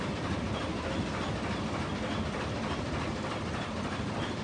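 Brienz Rothorn cog railway train running, a steady, dense noise with a strong low rumble.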